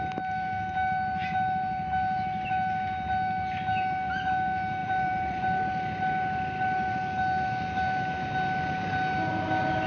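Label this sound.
freight train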